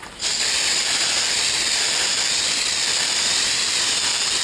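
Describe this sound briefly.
Aerosol spray-paint can hissing in bursts.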